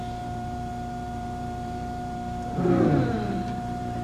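Steady electrical hum with a thin high whine on the recording. About three seconds in, a short voice sound falls in pitch for about half a second.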